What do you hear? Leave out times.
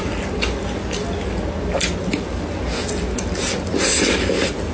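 Close-miked chewing of a pan-fried bun: wet mouth clicks and smacks at an irregular pace, with a few louder ones.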